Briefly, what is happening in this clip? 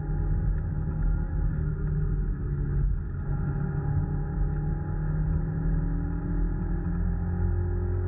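Peugeot 205 rally car's four-cylinder engine heard from inside the cabin at speed.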